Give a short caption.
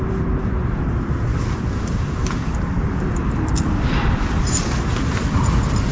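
Steady low rumble of wind and handling noise on the microphone.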